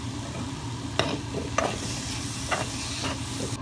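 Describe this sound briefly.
Sliced bitter gourd and potato frying in oil in a metal wok with a steady sizzle. A metal spoon stirs them and now and then clicks and scrapes against the pan.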